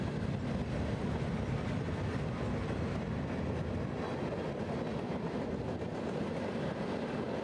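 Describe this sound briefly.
Freight train cars (boxcars, tank cars and covered hoppers) rolling past: a steady rumble and rattle of steel wheels on the rails, with a faint high tone now and then.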